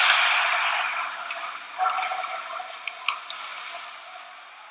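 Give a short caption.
Live ice hockey game sound from the stands: a steady rush of rink and crowd noise with a few sharp clacks of sticks and puck.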